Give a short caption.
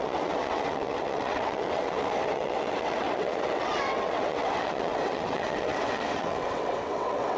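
WAP-4 electric locomotive's horn sounding one long blast.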